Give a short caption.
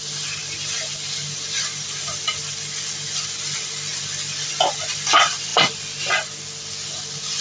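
Minced pork and chili paste sizzling in a non-stick frying pan, with a steady hiss, while a plastic slotted spatula stirs and scrapes through it in short, irregular strokes.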